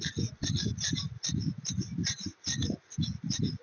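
Steel blade rubbed back and forth by hand on a perforated diamond sharpening plate, a quick, even scraping at about four to five strokes a second, each stroke with a small metallic tick.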